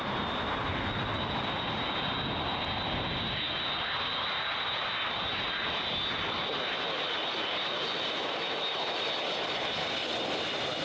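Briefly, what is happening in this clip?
Jet airliner engines running with a steady, loud roar and an even, high whine on top.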